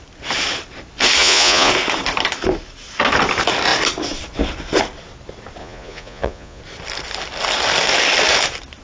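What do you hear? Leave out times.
Paper packaging rustling and crinkling in bursts as a paper shopping bag and crumpled packing paper are handled, with a few short sharp taps later on as ceramic mugs are lifted out of the box.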